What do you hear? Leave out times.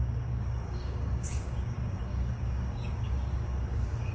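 Insects trilling in a steady high buzz.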